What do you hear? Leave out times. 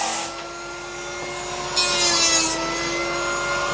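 Handheld electric planer running, its motor whine wavering in pitch as it is pushed along a wooden plank, with several loud, hissing stretches of cutting as the blades shave the wood.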